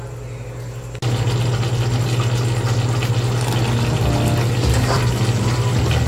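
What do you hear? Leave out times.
Ground meat being stirred with a spatula in a nonstick pan.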